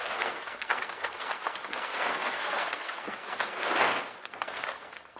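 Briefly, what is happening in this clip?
Greenhouse plastic sheeting crackling and rustling in uneven bursts as it is handled and spread over a raised bed.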